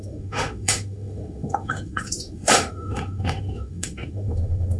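Soft wet squishing and scattered small clicks as natural yogurt is spooned onto a raw chicken breast in a glass bowl and worked into the meat by hand, with one sharper knock nearly three seconds in.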